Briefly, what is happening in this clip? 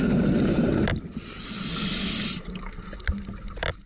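A scuba diver breathing underwater through a regulator.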